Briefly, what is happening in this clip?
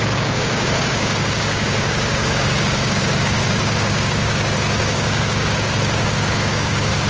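Mitsubishi A6M5 Zero fighter's Nakajima Sakae 21 fourteen-cylinder radial engine running steadily with its propeller turning.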